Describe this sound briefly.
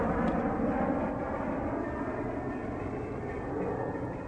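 A motorboat engine running steadily, slowly getting quieter.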